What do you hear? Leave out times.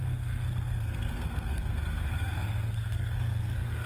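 Snowmobile engine running steadily under way, heard from on board the machine.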